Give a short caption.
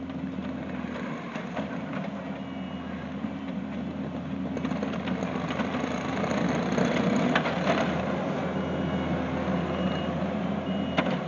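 Kubota SVL75 compact track loader running steadily under load as it drives up on its rear tracks over gravel, its rubber tracks crunching and clattering on the stones.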